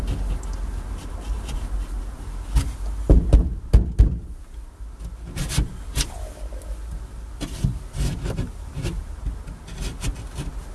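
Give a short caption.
Stanley knife blade scraping and cutting through plasterboard in short, irregular strokes, with knocks and cloth rubbing close to the microphone.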